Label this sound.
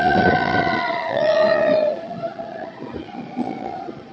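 train horn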